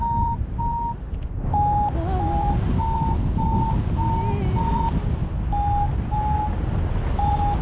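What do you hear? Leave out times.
Paragliding variometer beeping in short, quick tones that step between a lower and a higher pitch: the climb tone that signals rising air.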